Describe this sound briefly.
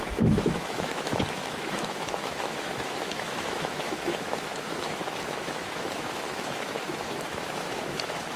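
Steady rain falling.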